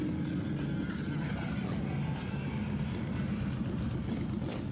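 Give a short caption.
Several motorcycle engines running in a column, with voices of people around them. The sound changes abruptly several times.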